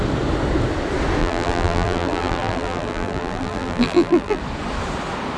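Wind buffeting the camera microphone over the steady wash of surf on the beach, with a child's few short vocal sounds about four seconds in.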